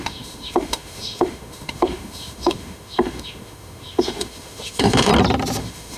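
Knife slicing a rolled sheet of homemade egg-noodle dough into thin strips: seven short, steady chops in the first four seconds. About five seconds in comes a louder scraping noise lasting about a second.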